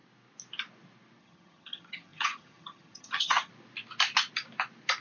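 Computer keyboard and mouse clicks: a few scattered clicks, then a quick irregular run of keystrokes in the second half, as code is copied and pasted.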